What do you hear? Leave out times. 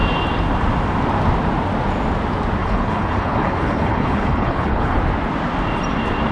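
Road traffic on a multi-lane city road: a steady rush of tyres and engines that swells several times as vehicles pass close by.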